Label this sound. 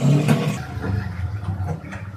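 handling noise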